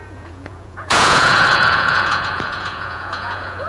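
A softball fouled straight back into the chain-link backstop beside the microphone about a second in: one very loud hit, then a rattle of the fence that dies away over about two seconds.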